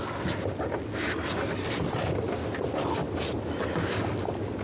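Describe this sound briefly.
Plastic air intake snorkel and rubber intake duct being slid and pressed into place over a throttle body.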